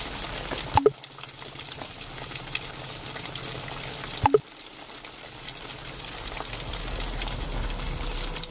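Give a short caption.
Liquid sloshing inside a capped glass jar as it is tipped and turned.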